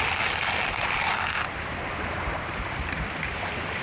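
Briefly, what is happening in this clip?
Manual stainless-steel coffee grinder grinding beans by hand crank: a steady gritty crunching, loud in two long stretches with a quieter spell between.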